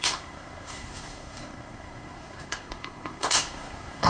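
A plastic supplement tub and its sealed lid being handled and worked at while trying to open it: a sharp plastic click about a quarter second in, a few faint ticks, then a louder short crackle of clicks near the end.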